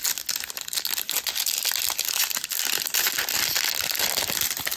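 Foil trading-card pack wrapper being torn open and crinkled by hand: a dense, irregular run of crackling and rustling.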